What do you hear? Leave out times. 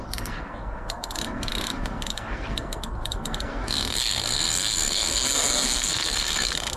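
Fishing reel's clutch giving line to a hooked carp: bursts of rapid clicking.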